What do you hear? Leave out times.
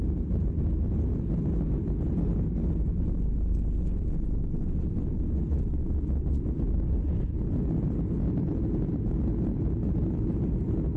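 Boeing 737 jet engines at takeoff thrust, heard from inside the cabin as a loud, steady roar.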